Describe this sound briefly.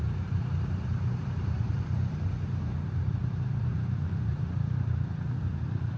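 Steady low engine rumble with no distinct beats or changes.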